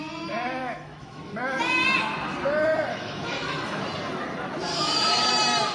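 Young children imitating sheep, bleating in a series of drawn-out, overlapping calls.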